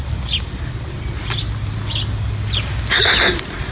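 Mostly near silence, broken by a few faint short chirps and, about three seconds in, one brief louder call from a chicken.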